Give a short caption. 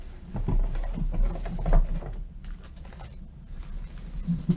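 Plastic wrap and tape on a sealed cardboard hobby box of trading cards crinkling and tearing as it is opened by hand, with foil card packs rustling as they are handled. The sound is a faint, irregular string of crackles and small taps.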